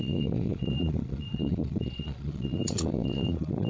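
Livestock truck's reversing alarm beeping at one steady high pitch, about every 0.6 s, over the low rumble of the truck's engine. A few sharp clicks come about three seconds in.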